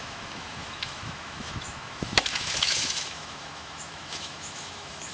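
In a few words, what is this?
pumpkin smash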